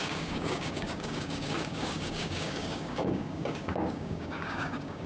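Cloth rubbing and scrubbing over an airsoft MP9, with small scratches and ticks. Two knocks come about three and four seconds in as the gun is handled against the table; the second is sharp and is the loudest sound.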